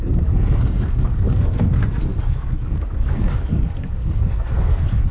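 Wind buffeting the microphone with a steady low rumble, over water splashing and lapping irregularly against a paddled kayak.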